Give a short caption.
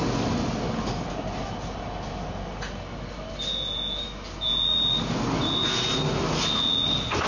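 Tram at a stop.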